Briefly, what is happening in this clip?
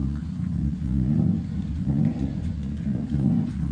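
First-generation Toyota Vios with an aftermarket exhaust running at idle, its deep exhaust note swelling and easing a few times with light throttle.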